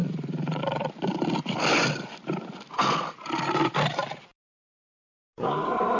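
Lion roaring, the roar of the Metro-Goldwyn-Mayer logo: a run of several growling roars for about four and a half seconds, a short break, then one more long roar about five seconds in.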